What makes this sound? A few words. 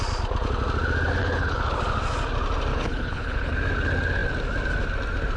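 motorcycle engine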